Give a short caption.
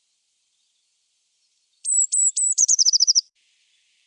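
Songbirds singing.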